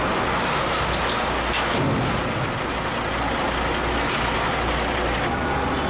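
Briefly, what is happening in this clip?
Compact tracked excavator's diesel engine running as it works the bucket, with a train passing close by.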